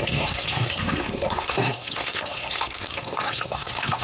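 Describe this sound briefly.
Hands splashing and sloshing in a plastic basin of shallow water while picking out small fish, with water trickling and dripping off the hands in many small irregular splashes.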